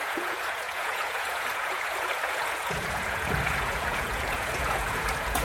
Weir and running water, Lübbenau, Germany - Weir and running water, cyclists over metal bridge
Running water bubbling over the small weir. 3 cyclists cross the metal bridge.
Brandenburg, Deutschland